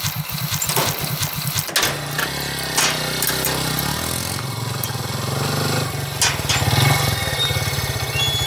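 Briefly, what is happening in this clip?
A Hero scooter's small single-cylinder engine idling with a fast, even pulse.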